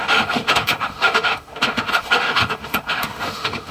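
A hand fumbling a mounting bolt into its threaded hole deep in a truck's centre console: scratching and rubbing with many small, irregular clicks.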